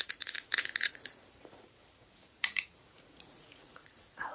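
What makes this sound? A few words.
fingernail tapping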